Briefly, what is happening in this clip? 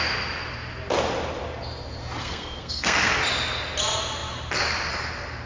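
Jai alai rally: the hard pelota cracking off the fronton walls and being caught and flung from wicker cestas, each hit echoing through the large hall.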